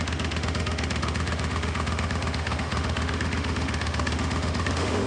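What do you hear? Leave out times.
Yamaha Stryker 1300's V-twin idling through Freedom Performance Sharp Curve Radius exhaust pipes.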